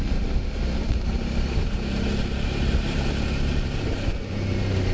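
Motorcycle engine running steadily while riding along a dirt road, with wind rushing over the microphone.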